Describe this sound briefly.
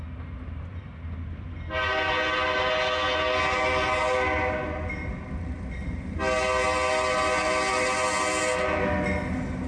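BNSF 4336, a GE Dash 9-44CW diesel locomotive, sounding its multi-note air horn in a series of blasts for a grade crossing.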